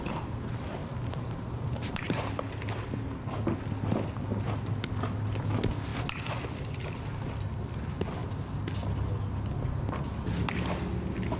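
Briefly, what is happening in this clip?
Baseball infield practice.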